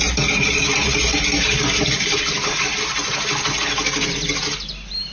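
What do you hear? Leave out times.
Water poured from a glass into a ceramic bowl.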